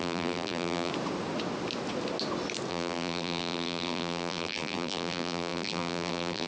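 Scattered sharp little clicks and dry crackles as smoked flying fish are unhooked one by one from the wire hooks of a wire-mesh smoking rack: metal hooks clinking on the mesh and the stiff dried fish rattling. A steady background noise runs underneath.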